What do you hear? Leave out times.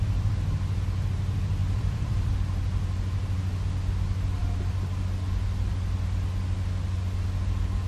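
A steady low rumbling drone of held deep tones that shift pitch a couple of times, with a faint high tone above it.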